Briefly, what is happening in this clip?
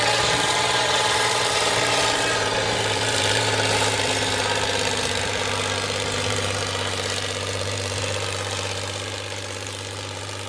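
Farm tractor's diesel engine working hard under load as it drags a weight-transfer pulling sled, a steady engine drone.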